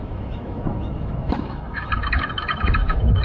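One sharp tennis-ball impact about a second in, then a rapid run of high ticks lasting nearly two seconds.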